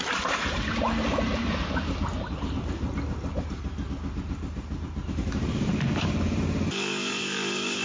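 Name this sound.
wire wheel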